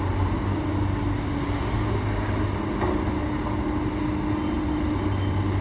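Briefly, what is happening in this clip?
Komatsu PC200 hydraulic excavator's diesel engine running steadily while it digs and swings loads.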